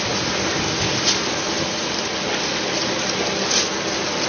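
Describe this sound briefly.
Tabletop wet grinder running, its stone rollers grinding soaked rice in the rotating drum: a steady mechanical whirr with the wet churning of rice and water, and a few light clicks.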